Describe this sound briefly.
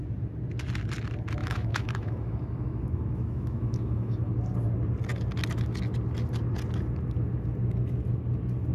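Egyptian Mau cat crunching dry kibble from a plastic plate.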